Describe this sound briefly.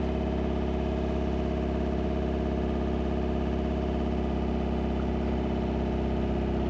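Dune buggy engine idling steadily, heard from on board.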